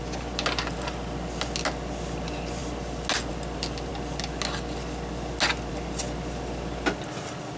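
B&G bulb duster being squeezed by hand to puff dust over seedlings: a scatter of short sharp clicks and puffs, irregular and a second or more apart. A steady low hum underneath stops about six and a half seconds in.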